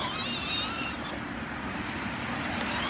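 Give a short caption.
Electric ride-on toy car driving over grass and dry leaves: a steady, slightly wavering motor-and-gearbox whine over the noise of the wheels rolling.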